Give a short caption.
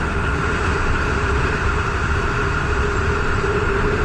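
Motorcycle engine running at a steady cruising speed, an even drone with a constant whine, mixed with wind and road rush, heard from a helmet-mounted GoPro.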